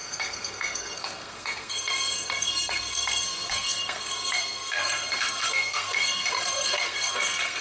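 Pots and pans being banged, with handclaps: irregular metallic clangs and clinks with ringing tones, starting faintly and building up over the first two seconds into a busy, overlapping din.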